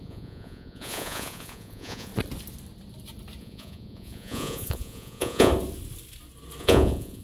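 Rusty sheet-metal blades of an old air-conditioning fan being pushed and turned by hand, scraping and rattling, with three loud metal clanks in the second half.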